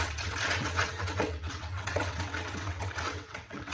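Plastic sweet wrappers and candy packaging being handled and put away, crinkling and rustling with many small clicks.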